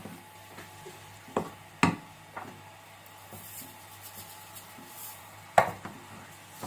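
Wooden spoon stirring grated carrots for gajar ka halwa in a metal kadai, with a faint sizzle. There are a few sharp knocks against the pan, the loudest past the middle. Sugar is poured in with a soft hiss.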